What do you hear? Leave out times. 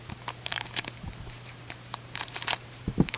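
Trading cards being handled and flipped by gloved hands: crisp rustling and clicking in two short clusters.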